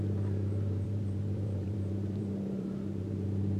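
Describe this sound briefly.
A steady low droning hum of two held tones.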